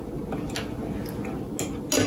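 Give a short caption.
Knife and fork clinking and scraping against dinner plates while chicken is cut and eaten: a handful of short, sharp clinks with quiet between them.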